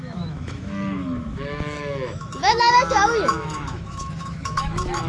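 A herd of long-horned cattle lowing, with several moos one after another and overlapping. The loudest call comes about two and a half seconds in.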